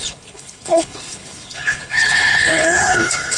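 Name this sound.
rooster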